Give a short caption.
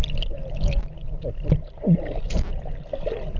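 Water churning and splashing, heard through an underwater camera: swimming strokes at the surface stir up bubbles over a steady low rumble, with scattered sharp clicks.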